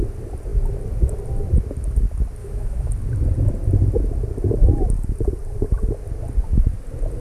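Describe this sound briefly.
Muffled rumbling and gurgling of moving water picked up by a camera held underwater while snorkeling.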